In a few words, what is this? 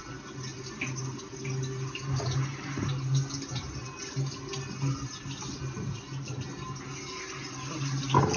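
water tap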